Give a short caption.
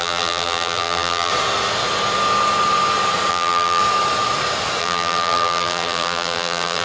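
Omni 2675 CNC router spindle running and milling aluminium alloy sheet: a steady high whine over continuous cutting noise.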